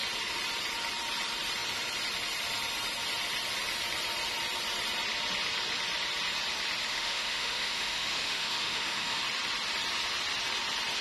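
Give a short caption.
Sawmill band saw cutting lengthwise through a squared teak beam, running steadily with an even sawing hiss and a thin steady whine.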